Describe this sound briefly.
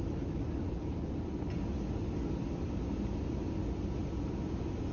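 Steady low rumble of jet engines and airflow inside the cabin of an Airbus A320-family airliner during its landing.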